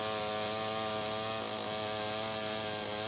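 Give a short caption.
Large two-stroke Motoyama chainsaw ripping lengthwise through a meranti log into planks.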